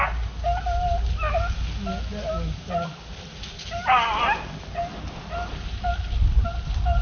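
Beagles running a rabbit, giving short, scattered barks from a distance, with two louder, longer bays: one at the start and one about four seconds in.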